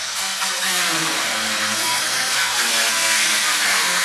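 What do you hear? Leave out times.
A power tool cutting, running continuously with its pitch wavering as it bears into the work.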